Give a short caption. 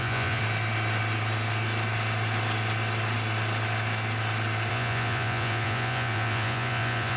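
Toyota 2ZZ-GE 1.8-litre four-cylinder engine held at a steady raised speed, above idle, to work trapped air out of the cooling system.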